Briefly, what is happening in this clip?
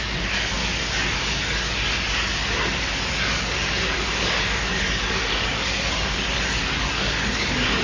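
Steady background hiss.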